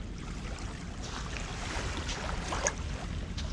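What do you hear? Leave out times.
Wind rumbling on the microphone, with a few crunching footsteps on wet gritty sand and shards.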